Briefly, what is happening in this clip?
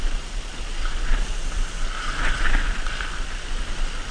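Steady low wind rumble on the microphone with faint water sounds around a small inflatable boat.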